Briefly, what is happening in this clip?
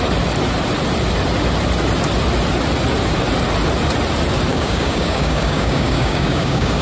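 Steady rainfall: an even hiss of many drops, holding the same level throughout.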